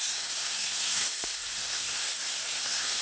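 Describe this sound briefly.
Strips of steak sizzling in hot oil in a wok over a gas flame, a steady frying hiss. A few sharp clicks sound over it.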